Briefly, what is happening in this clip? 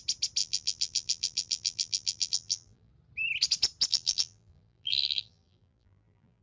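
Recorded songbird calls mixed from cucak cungkok, cililin and kapas tembak: clear, sharp rising whistled notes and a few clicks.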